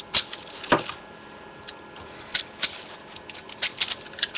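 A cardboard mailer sealed with packing tape being handled and cut open: irregular clicks, taps and short scrapes of cardboard and tape.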